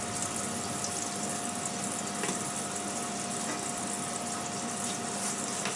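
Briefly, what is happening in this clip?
Food frying in butter in a non-stick frying pan on a ceramic hob, a steady sizzle. There are a few sharp clatters of pan and utensil.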